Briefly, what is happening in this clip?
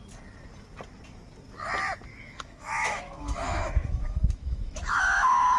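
House crows cawing: short harsh caws from several birds.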